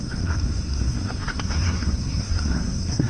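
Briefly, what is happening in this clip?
Night insects chirring in a steady, continuous high-pitched drone, over a low rumble on the microphone.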